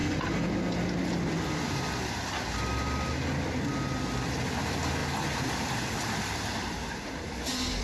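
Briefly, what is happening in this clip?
Diesel engine of a semi-trailer tipper truck revving up and down while its bed is raised to dump a load of soil.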